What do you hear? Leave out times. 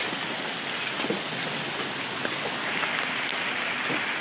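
Freezing rain falling steadily on ice-glazed trees and ground: an even patter with scattered sharp ticks.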